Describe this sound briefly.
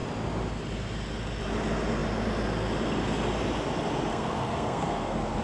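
Road traffic: vehicles going by one after another, their engine and tyre noise swelling and fading over a steady low rumble.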